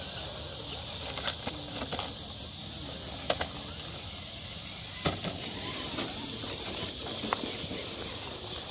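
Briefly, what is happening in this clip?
Steady high-pitched chorus of night insects, with a few scattered sharp clicks and knocks.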